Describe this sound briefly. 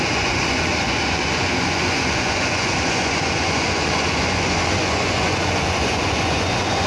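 Jet airliner's engines running as the aircraft taxis: a steady rushing noise with a faint high whine that slowly rises in pitch.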